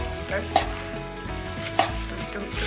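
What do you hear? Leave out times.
Cleaver slicing cooked pork belly on a wooden cutting board.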